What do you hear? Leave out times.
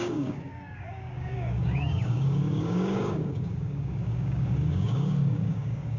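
Ultra4 rock-racing buggy engine revving hard in repeated bursts as it crawls over boulders, its pitch climbing and falling again and again.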